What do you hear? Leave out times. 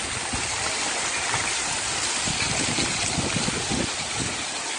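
Heavy rain falling steadily on a wet street, an even hiss.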